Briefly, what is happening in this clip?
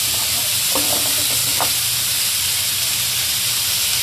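Chopped vegetables frying in hot ghee in a metal kadai: a steady sizzle while a metal slotted spoon stirs them, with a few sharp clicks and scrapes where the spoon strikes the pan.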